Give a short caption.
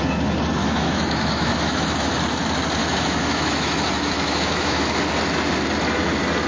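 Kubota KAR90 tracked rice combine harvester running at close range: its engine and threshing gear give a loud, steady drone. A hiss comes and goes over the drone several times.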